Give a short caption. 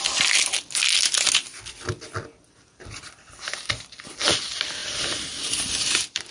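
Masking tape being peeled off drawing paper, a crackling, tearing rasp in two long pulls with pauses between.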